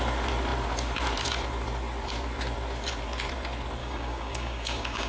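Keycaps being pushed onto the switch stems of an Apple Macintosh keyboard: a few faint, scattered plastic clicks, the sharpest about a second in and a pair close together near the end.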